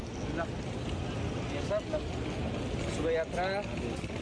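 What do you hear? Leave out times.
Loud, steady low rumble of outdoor noise, with people's voices speaking briefly a few times.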